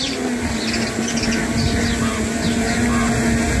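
Birds chirping in short, falling high calls over a steady low hum and a low rumbling background.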